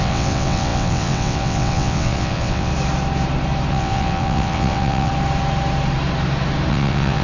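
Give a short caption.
Interior noise at the front of a Deutsche Bahn train: a steady low drone.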